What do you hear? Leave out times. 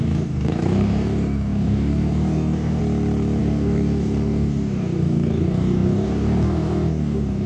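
ATV engine revving up and easing off over and over as the quad churns through a muddy water hole, its tyres splashing through the mud and water.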